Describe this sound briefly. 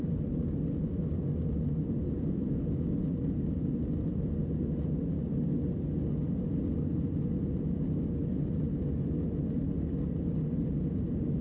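Steady low drone of an Airbus A320 cabin in flight: engine and airflow noise heard from inside at a window seat, even and unchanging.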